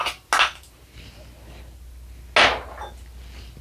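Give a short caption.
A metal spoon clinking and scraping against kitchenware while salt is spooned in to season a pot of pho broth.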